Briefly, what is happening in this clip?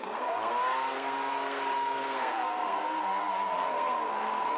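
McCulloch BVM 240 blower-vac running hard.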